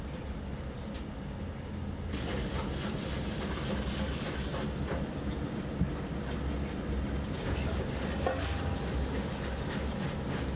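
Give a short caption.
Kitchen work on a pot of niboshi stock.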